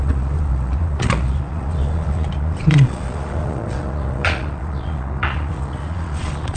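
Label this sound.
hand handling parts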